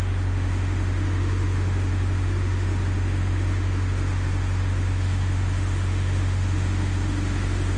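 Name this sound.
boat engine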